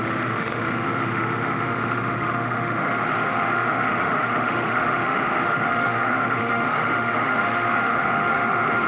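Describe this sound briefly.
Steady engine drone and road noise of a vehicle driving along a highway, heard from a camera mounted on the vehicle itself.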